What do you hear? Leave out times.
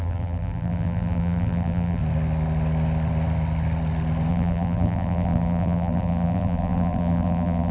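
Single-engine piston light plane on a touch-and-go: wind rush over a low engine drone at reduced power on the landing, with three short chirps around touchdown.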